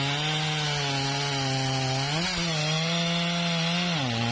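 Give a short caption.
Stihl MS 660 two-stroke chainsaw cutting through a thick trembesi log.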